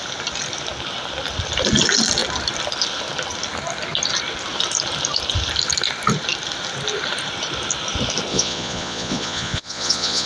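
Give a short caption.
Potato samosa rolls deep-frying in hot cooking oil in a wok.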